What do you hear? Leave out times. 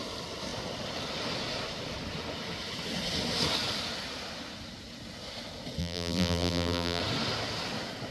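Small ocean waves breaking and washing in.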